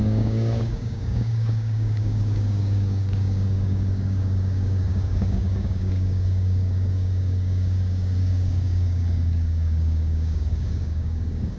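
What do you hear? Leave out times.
Car engine and road noise heard from inside the cabin while driving.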